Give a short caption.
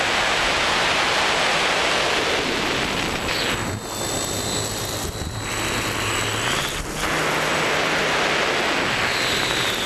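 TBS Discovery Pro quadcopter's motors and propellers, heard from on board.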